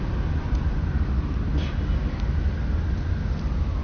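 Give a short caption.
Steady low rumble of street traffic.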